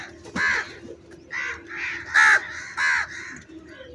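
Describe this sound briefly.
A flock of house crows cawing.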